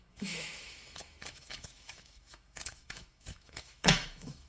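Tarot cards being handled: a run of light flicks and taps as the deck is sorted, with one louder tap about three and a half seconds in.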